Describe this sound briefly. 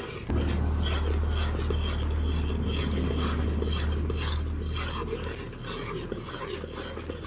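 Flat metal spatula stirring and scraping around an aluminium kadai of boiling sugar syrup, with quick repeated scrapes and clinks against the pan and the syrup bubbling.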